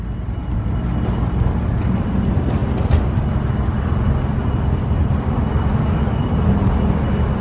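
Steady low rumble of a car's idling engine, heard from inside the cabin. A single click sounds about two and a half seconds in.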